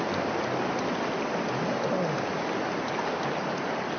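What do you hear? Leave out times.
Steady, loud rushing water noise.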